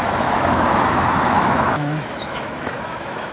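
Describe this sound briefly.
Rushing road-traffic noise in two stretches.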